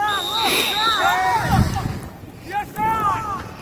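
Distant, unintelligible shouts of players on the field: two stretches of calling, the second starting a little before two and a half seconds in.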